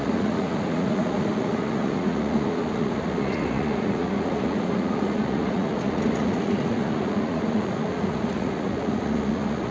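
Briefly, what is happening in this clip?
Steady hum of electric commuter trains standing idle at the platforms, a constant low drone over an even noise.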